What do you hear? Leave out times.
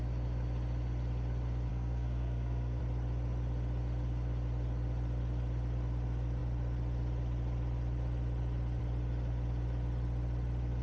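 Vehicle engine idling steadily: a constant low hum that does not change in pitch or loudness.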